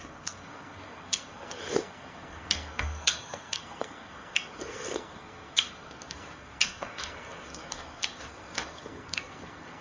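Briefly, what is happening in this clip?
A person eating ramen noodles close to the microphone: chewing and slurping.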